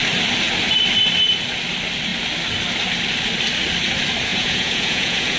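Steady rushing of running water feeding a koi pond, with a few brief high chirps about half a second in.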